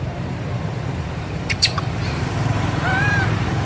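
A short, high squeak from an infant long-tailed macaque about three seconds in: one call that rises and falls in pitch. It sits over a steady low rumble, with two sharp clicks a little before it.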